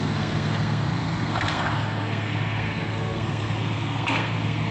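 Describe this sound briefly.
Dump truck's diesel engine running steadily while its hydraulic hoist tips the loaded bed.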